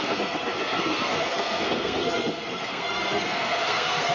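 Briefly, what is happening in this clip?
EF510 electric locomotive hauling a long container freight train past at close range.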